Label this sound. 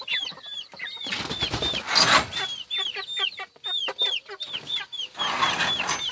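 chicks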